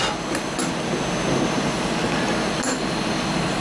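Two light metallic clicks of small metal parts being handled, one about a second in and a sharper one near three seconds, over a faint steady hiss.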